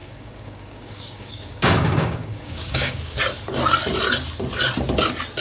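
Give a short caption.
Metal spoon stirring chopped almonds frying in an aluminium pan.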